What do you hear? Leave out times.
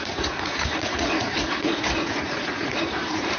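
Scissors cutting away the excess upholstery fabric along an armrest's edge: a run of quiet snips.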